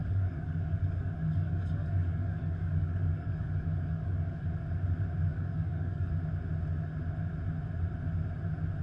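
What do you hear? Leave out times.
Steady flight-deck noise inside an Airbus A330-200 on approach: an even low rumble of air and engines.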